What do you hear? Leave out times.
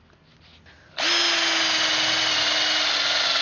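INGCO CIDLI20025 20 V cordless impact drill in drilling mode, boring a 10 mm twist bit (the chuck's maximum) into a block of wood.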